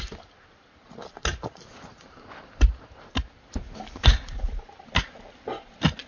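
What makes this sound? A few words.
pickaxe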